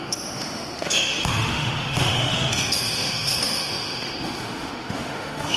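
Basketball shoes squeaking on the sports-hall court floor, several short high squeaks, mixed with a few thuds of the ball bouncing and echoing in the hall.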